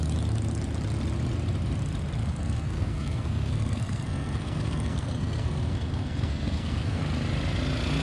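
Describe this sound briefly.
Motorcycles, several of them classic bikes, riding past one after another, each engine note rising and falling as it goes by, over a steady low engine hum.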